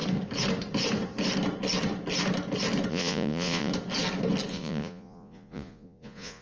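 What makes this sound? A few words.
ratchet wrench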